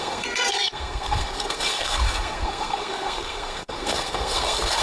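Handling of a woven basket and ears of corn: rustling of husks and wicker, with a short clinking rattle about half a second in.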